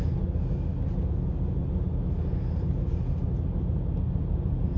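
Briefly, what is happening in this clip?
Steady low rumble inside the cabin of a moving ET122-1000 diesel railcar, the engine's drone under the running noise of the wheels on the rails, with a few faint clicks along the way.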